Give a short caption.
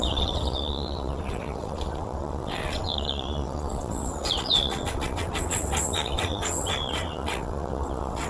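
Small birds chirping and calling, with a squirrel's chattering alarm call, a fast run of clicks, coming in a few runs. A steady low background rumble lies under it all.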